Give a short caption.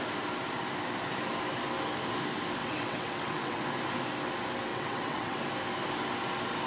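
Several stationary steam engines running together with their flywheels, flat belts and pulleys: a steady mechanical clatter and hum.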